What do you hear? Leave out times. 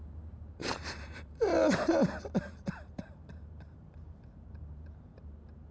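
A man sobbing.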